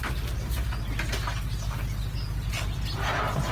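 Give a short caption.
Goat pen ambience: scattered clicks and light shuffling from goats moving about on sandy ground over a steady low hum.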